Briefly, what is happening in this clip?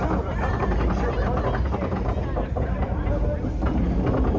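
Roller coaster train running along its track: a steady low rumble with wind on the microphone, mixed with riders' indistinct voices.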